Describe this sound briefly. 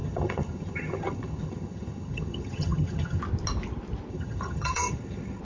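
Whisky poured from a glass bottle into two drinking glasses, a low trickle of liquid, with the bottle and glasses clinking several times.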